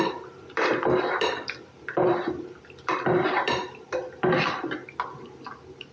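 A spoon stirring soup in an Esbit stainless-steel food thermos. It clinks and scrapes against the metal walls in repeated strokes that die away near the end.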